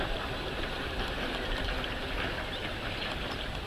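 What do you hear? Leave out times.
Wind rumbling on the microphone over faint open-air ambience.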